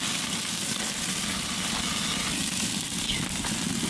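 Wagyu New York strip steaks sizzling steadily on a hot grill grate over an open fire, the final high-heat sear of a reverse sear, with a few faint pops.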